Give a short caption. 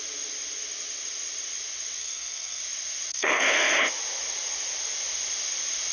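Steady hiss of spirit-box radio static.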